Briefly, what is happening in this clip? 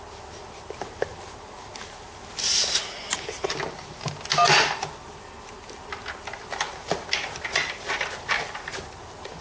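Plastic clicks and clatter from a plastic toy stamp case: its clear lid is lifted and the small plastic stamps are pulled one by one out of their slots. The clicks come irregularly, with a few sharper clacks.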